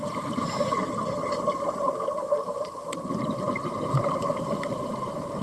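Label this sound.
water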